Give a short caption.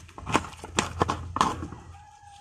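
Dried coconut meat being pried and scraped out of the shell for copra.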